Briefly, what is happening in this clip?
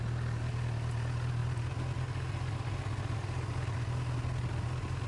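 A vehicle engine running steadily, a low drone that stays at one pitch, with the rumble of tyres on a dirt track over it.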